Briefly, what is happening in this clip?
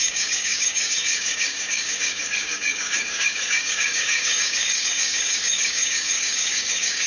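Forged steel herb-chopper blade being hand-sanded flat, with quick back-and-forth rubbing strokes.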